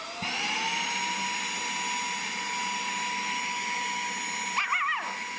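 Saker 3-in-1 cordless mini handheld vacuum switched on: its motor spins up with a rising whine over about a second, then runs at a steady high whine with a rush of suction. About four and a half seconds in, a small dog gives a brief wavering whine over it.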